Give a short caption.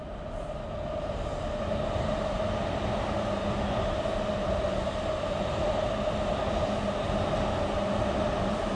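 Electric train passing.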